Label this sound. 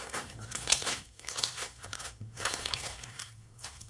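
slime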